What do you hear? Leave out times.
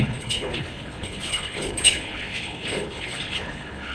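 Bangles clinking and a matchbox rattling in the hands, with light clicks throughout.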